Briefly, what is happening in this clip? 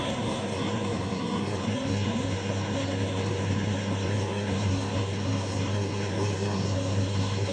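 Electric motor of a Timken-type friction test machine running with a steady hum.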